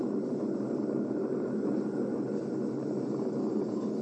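Steady road and wind noise from a moving car, an even rush without changes.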